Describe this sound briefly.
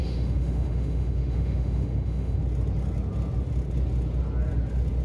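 Ferry's diesel engines running, a steady low drone heard from the open deck, with faint voices in the background.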